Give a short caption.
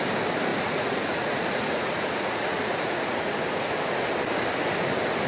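Steady, even outdoor wash of sea water and wind, with faint short high-pitched peeps now and then.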